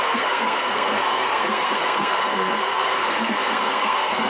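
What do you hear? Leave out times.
CNC router spindle running steadily at high speed with a held whine while its bit engraves letters into a wooden board.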